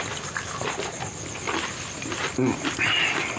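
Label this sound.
speech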